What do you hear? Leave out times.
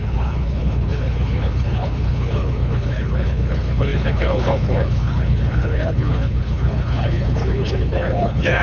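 An engine idling steadily at an even speed, with people chatting in the background.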